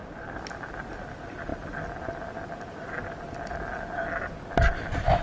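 Underwater sound picked up through a diver's camera housing: a low, even hiss with a faint steady hum. About four and a half seconds in come two or three loud, sharp knocks, something bumping against the housing or the speargun.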